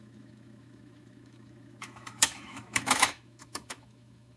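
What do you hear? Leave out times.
Panasonic RS-295US cassette auto changer cycling its changer mechanism.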